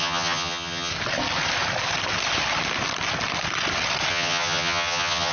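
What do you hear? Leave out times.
Plastic bags worn as gloves crinkling and rustling as hands toss raw chicken pieces in flour in a metal bowl, dredging them for frying, with soft scattered clicks from the bowl.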